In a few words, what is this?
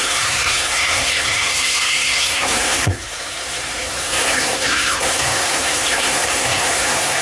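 water tap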